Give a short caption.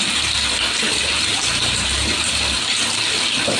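Steady hissing background noise.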